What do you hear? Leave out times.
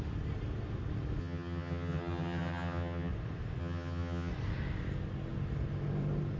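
A motor vehicle's engine running as it drives slowly along a street.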